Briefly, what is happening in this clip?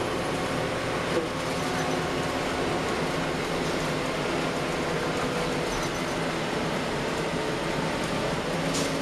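Inside the cabin of a 2010 Gillig Low Floor bus under way: the Cummins ISL diesel engine and Allison B400R transmission give a steady drone with held tones.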